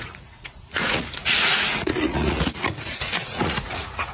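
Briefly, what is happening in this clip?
Close-up handling sounds of household restocking: plastic bin liner rustling, plastic drink bottles set down on a wooden tabletop, and cardboard boxes placed into a metal-mesh drawer. These make a dense run of taps, knocks, scrapes and rustles with short squeaks.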